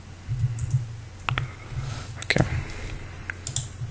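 A few faint, sharp computer mouse clicks spread across a few seconds, over a low background hum.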